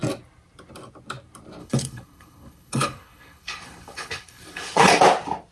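Clicks and taps of a screwdriver and copper wire working against the screw terminals of a toggle light switch, with three sharp clicks. About five seconds in there is a louder, denser clatter.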